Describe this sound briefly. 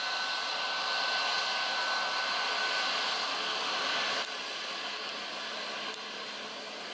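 Boeing 737's twin jet engines running at low taxi power as the airliner rolls along the runway, a steady rushing hiss with several high whining tones over it.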